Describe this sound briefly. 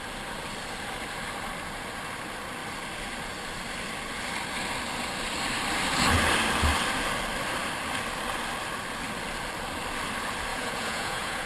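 Whitewater rapid rushing and churning around a kayak.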